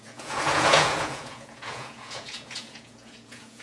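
A sudden metal clank at a stainless-steel scent-detection sample tray, followed by about a second of rushing, scraping noise, then a few quieter small clicks.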